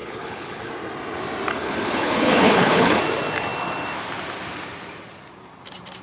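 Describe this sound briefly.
A wingsuit flying low overhead.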